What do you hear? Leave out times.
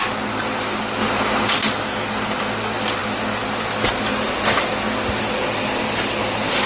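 Steady hum of a running desktop gaming PC's cooling fans.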